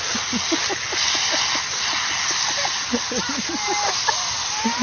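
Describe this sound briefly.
Water hissing steadily as it sprays up from a lawn sprinkler on a garden hose, with a toddler's short babbling sounds over it.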